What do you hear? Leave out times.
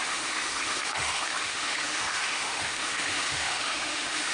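Minced beef sauce sizzling in a pot as chopped chicken sausage is tipped in.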